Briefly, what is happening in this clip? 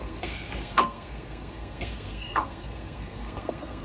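Steady machine-shop background rumble and hiss, with a few sharp knocks.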